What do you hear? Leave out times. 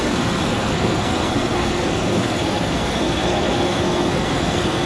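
CNC router cutting cell cast acrylic sheet, a loud steady rushing machine noise from the spindle and dust extraction.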